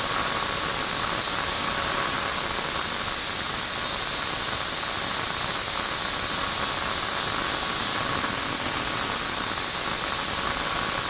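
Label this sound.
angle grinder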